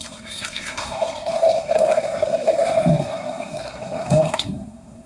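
Red wine pouring from a bottle into a stemmed glass, a steady splashing stream that fills the glass. Two low pulses come in the second half, and the pour stops about a second before the end.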